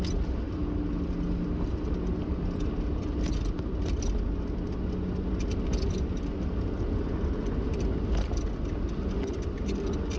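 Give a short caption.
A car driving at steady speed, heard from inside the cabin: a constant low rumble of engine and tyres on the road, with scattered small clicks and rattles.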